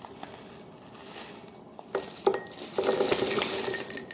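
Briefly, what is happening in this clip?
Crushed almonds poured from a plastic bag, pattering and clinking into a small ceramic dish. A plastic bag crinkles before it, and a few sharp knocks come from small kitchenware being set down on the counter.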